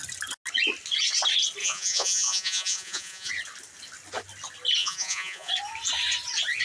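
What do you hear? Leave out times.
Small parrots chirping in quick, irregular high peeps.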